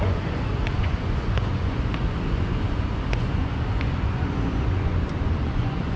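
Steady low rumble of road traffic, with occasional faint clicks.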